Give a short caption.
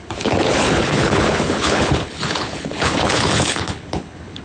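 Black leather jacket rustling and crinkling as it is moved and handled, in a string of short bursts with quiet gaps between them.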